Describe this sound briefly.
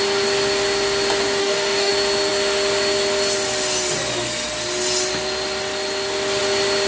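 Bosch table saw running with a steady whine.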